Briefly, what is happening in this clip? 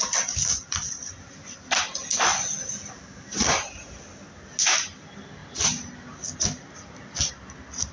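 Slime being squished and played with: irregular sticky clicks and pops.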